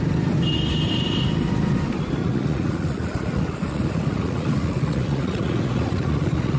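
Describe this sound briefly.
Motorcycle engine running steadily under way in city traffic.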